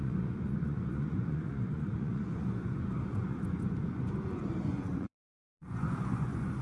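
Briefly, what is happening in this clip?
Road noise heard from inside a taxi's cabin: the car's engine and tyres running in city traffic, a steady low rumble.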